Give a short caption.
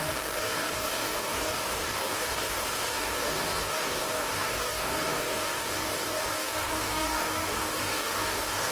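iTera-Pro handheld terahertz health blower running steadily: a continuous hair-dryer-like rush of air with a faint steady hum underneath.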